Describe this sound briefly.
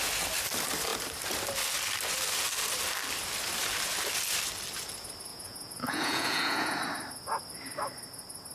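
Dry branches and leaves rustling, with twigs cracking, as branches are gathered for a shelter.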